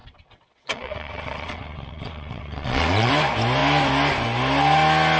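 Snowmobile engine running while stuck in deep snow. About two and a half seconds in it revs up and is held at high revs as the rider tries to drive the machine out.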